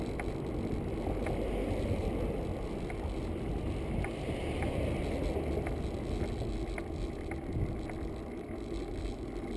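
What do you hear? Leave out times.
Steady wind and road noise from an action camera on a bicycle rolling along paved road.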